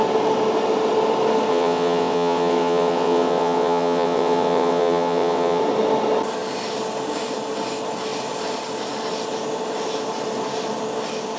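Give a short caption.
Airbrush spraying paint with a steady high hiss, over a constant motor hum from the spray booth setup.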